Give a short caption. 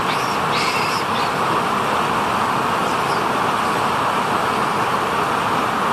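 Mountain stream rushing over boulders and small cascades, a steady loud rush of water.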